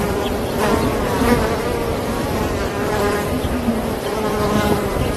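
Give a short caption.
Honeybees buzzing at the hive entrance: many wingbeats blend into a continuous hum, with single buzzes swelling and wavering in pitch as bees pass close.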